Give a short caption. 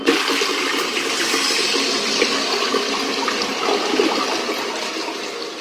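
A toilet flushing.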